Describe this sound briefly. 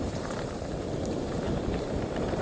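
Wind buffeting the microphone of a mountain biker's action camera, a steady low rumbling rush.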